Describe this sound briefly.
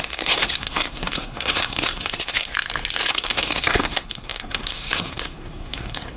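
Foil wrapper of a Pokémon trading-card booster pack crinkling and tearing as it is ripped open by hand.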